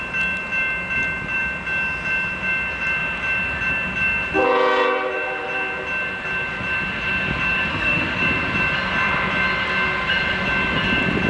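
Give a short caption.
Union Pacific diesel locomotive blowing its multi-note horn for a grade crossing.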